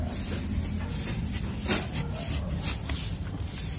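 Raw green mango being pared against an upright boti blade: a series of short, scratchy slicing strokes through the skin, the sharpest about two seconds in.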